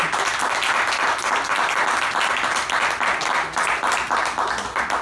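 Small audience applauding, dense hand-clapping that dies down near the end.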